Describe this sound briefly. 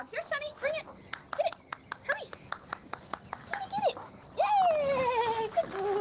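High-pitched excited vocal calls without words, several of them sliding up and down in pitch.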